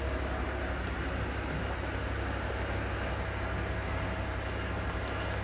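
Steady low rumble with an even hiss over it, continuous machine-like background noise, and a light click near the end.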